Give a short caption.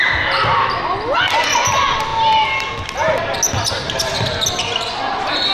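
Live gym sound of a basketball game: a basketball bouncing on a hardwood court, with untranscribed voices of players and spectators, all echoing in a large hall.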